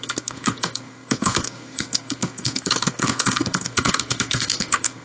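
Typing on a computer keyboard: a quick run of keystrokes with a short pause about half a second in, stopping near the end.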